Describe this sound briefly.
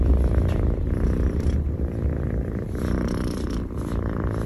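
A sleeping domestic cat purring. The low rumble swells and fades with each breath.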